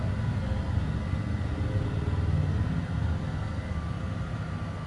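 Handheld electric hair dryer running steadily, its motor and airflow making an even whooshing noise as it blows through hair.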